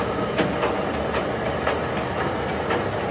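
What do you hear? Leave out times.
Workshop lathe running with a differential gearbox housing spinning in its chuck.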